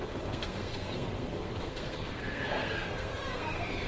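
Footsteps clicking on a paved sidewalk at walking pace over a steady low city hum, with passers-by talking faintly in the second half.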